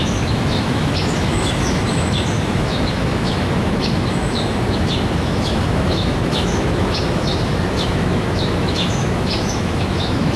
in the Park, Thunder sound
Zoom H2n MS+XY
Taipei City, Taiwan, July 2015